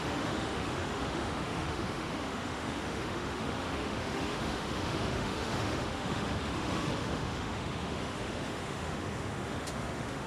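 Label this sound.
ocean surf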